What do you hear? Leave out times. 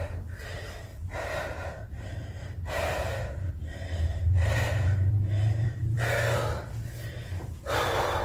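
A man breathing hard after burpees.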